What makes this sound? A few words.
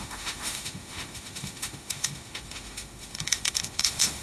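packaging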